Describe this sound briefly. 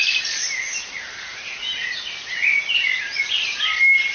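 Several birds singing and chirping together in bouts of quick, high notes, with a couple of short lulls.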